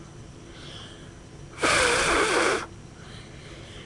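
A person's breathy exhale close to the microphone, about a second long, near the middle.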